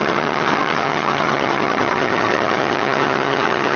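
Diesel engine of a Scania fire engine running as the truck rolls past close by, with a steady hum that grows stronger about three seconds in.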